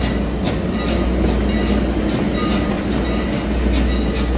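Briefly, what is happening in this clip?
Heritage-railroad wooden passenger coaches rolling slowly past, a steady low rumble with the wheels clicking regularly over the rail joints.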